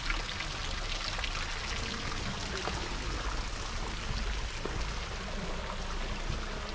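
Water splashing and running steadily, with many small droplet-like ticks.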